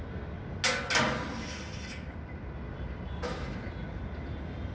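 Metalwork on a steel angle-iron billboard frame: two sharp metallic bangs about a second in, the second ringing and scraping on for about a second, and a lighter one a little past the middle, over a steady low rumble of wind.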